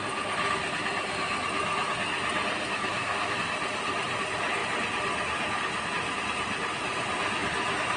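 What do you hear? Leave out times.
Electric wet grinder running steadily, its motor and stones grinding idli and dosa batter with a continuous mechanical hum and rumble.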